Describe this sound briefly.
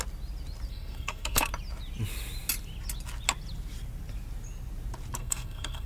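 Porcelain teapot and cups clinking and knocking on a tray as they are handled and set out: a string of light, separate clinks over a steady low background rumble.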